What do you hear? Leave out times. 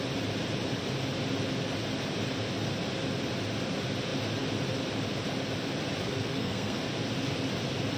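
Loose river gravel rattling and rushing continuously as a barge's cargo is unloaded, an even steady roar with a faint steady hum underneath.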